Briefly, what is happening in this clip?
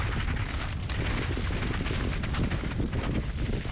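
Wind rushing over the microphone and a constant rumble and rattle from a mountain bike riding fast downhill over rough ground. No engine is heard.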